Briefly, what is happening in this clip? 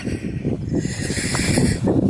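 Wind buffeting the camera's microphone out on open moorland.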